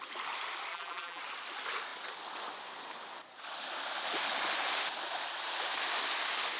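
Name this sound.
waves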